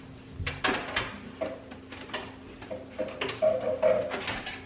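Kitchen clatter at a pod coffee maker: a string of knocks and clinks as a mug and the machine are handled and a wooden cabinet door is shut, over a faint steady hum.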